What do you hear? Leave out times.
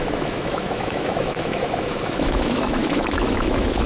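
Thick fish and prawn curry bubbling and popping in a large pot.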